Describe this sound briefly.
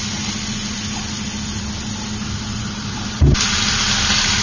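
Thin slices of pork sizzling in a frying pan over a gas flame.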